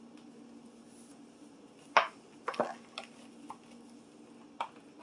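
A few light clicks and knocks of kitchen items being handled at the stove, the sharpest about two seconds in, over a steady low hum.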